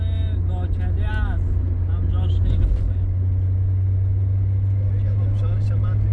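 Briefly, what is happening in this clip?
Car engine and road noise heard from inside the moving car's cabin.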